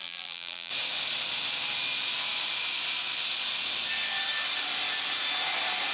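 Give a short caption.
Electric-motor-driven circular saw blade of a log sawmill cutting lengthwise through a log: a steady, high-pitched hiss of the blade in the wood that never lets up.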